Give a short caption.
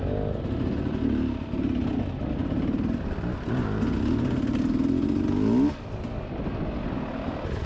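Two-stroke dirt bike engine revving up and down over and over as the throttle is worked.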